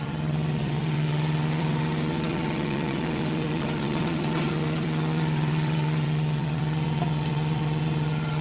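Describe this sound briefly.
Hanix mini excavator's engine running steadily as the arm and bucket dig, its level dipping briefly a few times.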